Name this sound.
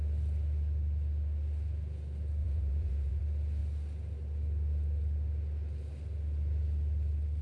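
boat engine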